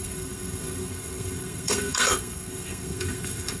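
Two short clicks close together about halfway through, from a metal crochet hook being set down on a wooden tabletop; otherwise quiet.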